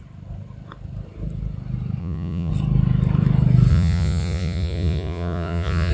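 A motor vehicle's engine passing by. Its low hum swells to a peak near the middle and fades toward the end.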